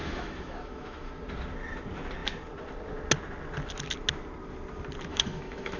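Irizar i2e battery-electric bus standing at a stop, its electric drive and auxiliaries giving a steady hum. Several sharp clicks and knocks come in the middle, the clearest about three seconds in.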